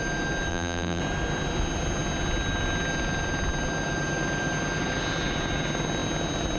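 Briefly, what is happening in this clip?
AH-64 Apache attack helicopter flying past with a steady rotor and turbine noise.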